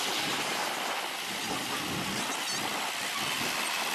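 Tractor engines running as a Massey Ferguson tractor and others drive past at slow speed.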